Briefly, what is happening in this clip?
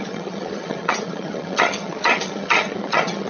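Kitchen knife cutting green beans into pieces on a cutting board.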